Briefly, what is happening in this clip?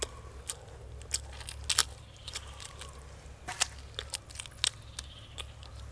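Someone eating: irregular crunching and chewing with many sharp clicks, over a steady low hum.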